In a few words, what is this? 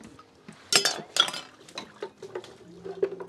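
dishes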